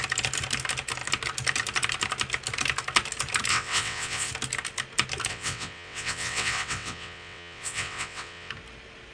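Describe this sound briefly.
Typing on a mechanical keyboard with round, typewriter-style keycaps: fast runs of sharp key clicks that break off into a few scattered keystrokes between runs.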